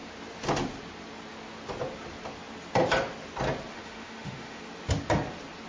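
A series of about six knocks and clunks, a pair near the end, as containers and tools are handled and set down on a cluttered workbench, over a steady low hum.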